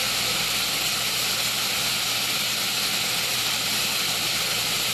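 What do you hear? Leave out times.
Breaded chicken wings pan-frying in oil in a cast-iron skillet: a steady, even sizzle.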